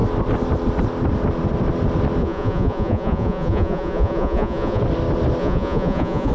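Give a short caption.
Small boat's outboard motor running at a steady speed, with the rush of wind buffeting the microphone.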